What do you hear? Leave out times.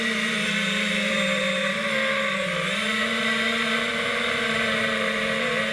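FPV quadcopter's electric motors and propellers whining loudly, as heard from the onboard camera.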